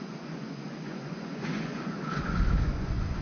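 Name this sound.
wind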